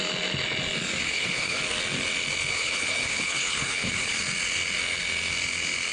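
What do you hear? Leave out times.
Handheld electric livestock clipper running steadily with a constant motor whine, trimming the hair of a cow's tail switch.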